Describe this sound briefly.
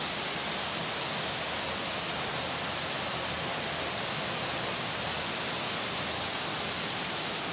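Waterfall pouring over rock inside a cave: a steady rushing hiss.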